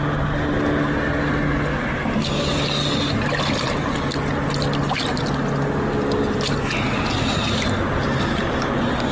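Shallow seawater splashing and trickling around a large Goliath grouper and the legs of people wading beside it, in scattered short bursts as the fish shifts. A steady low hum runs underneath.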